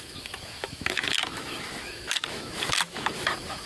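Shotgun shells being pushed into a shotgun's tube magazine, metal clicking on metal: a quick cluster of clicks about a second in, then single sharp clicks a little after two and three seconds in.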